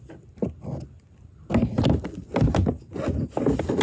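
Plastic side cover of an inverter generator being pried loose and swung open: a series of sharp plastic clicks and knocks, starting about halfway through.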